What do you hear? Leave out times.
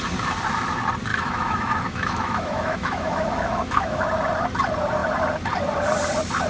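Mitsubishi EA8 sinker EDM machining with its electrode submerged in the dielectric tank: a steady machine noise with gurgling from the fluid.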